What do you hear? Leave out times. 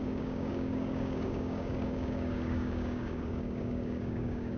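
Briggs & Stratton LO206 four-stroke single-cylinder kart engine running at race pace, heard onboard.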